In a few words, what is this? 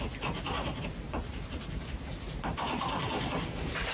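pencil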